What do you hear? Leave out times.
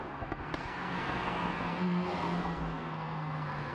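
Cars driving past with their engines running over steady road noise.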